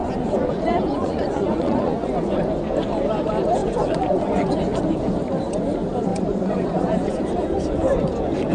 Ottignies-Louvain-la-Neuve, Belgique - Students evening break
After a long winter, it's the first real strong sunshine. I was curious to see the lake beach and make the detour. It was full of students taning, joking and drinking warm bad beers. This sound is an overview of the area.